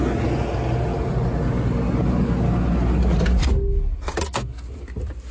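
John Deere skid loader's engine running close by, rising slightly and then stopping about three and a half seconds in. A few knocks and clicks come as it cuts out, and a fainter steady hum carries on.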